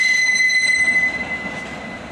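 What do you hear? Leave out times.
Freight train of open ore wagons rolling slowly, its steel wheels squealing on the rails.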